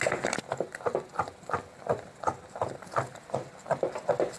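Spatula knocking and scraping against the sides of an enamel pot while stirring a thickened cornflour milk pudding, about three knocks a second.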